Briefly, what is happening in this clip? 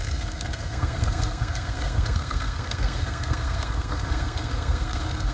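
Fountain fireworks burning.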